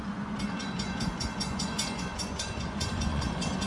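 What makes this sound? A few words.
crossing bell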